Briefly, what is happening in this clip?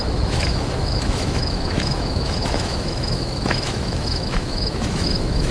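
Crickets chirping steadily in a night-time outdoor ambience, in a fast even pulse, with a few scattered soft clicks over it.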